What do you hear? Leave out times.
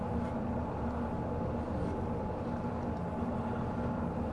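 A steady mechanical drone with a constant hum, unchanging throughout, with a few faint light clicks.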